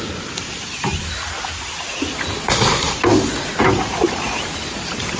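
A few sharp knocks and clunks over faint background noise, the loudest about three seconds in, with a short rustle near the end.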